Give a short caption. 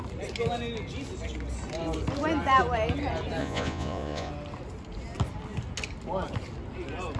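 One-wall paddleball rally: solid paddles crack against a rubber ball and the ball hits the concrete wall, in irregular runs of sharp hits, with players' voices between them.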